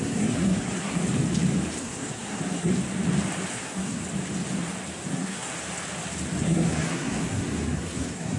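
Heavy rain pouring down on roofs and the yard, with an uneven low rumble of thunder rolling through it.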